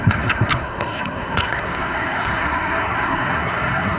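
A few short, sharp taps and crackles in the first two seconds, the loudest about one and a half seconds in, over a steady outdoor background.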